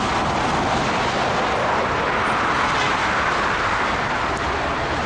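Boeing 777 freighter's twin GE90 turbofan engines on final approach with the gear down: a steady, loud rushing jet noise with a low rumble underneath.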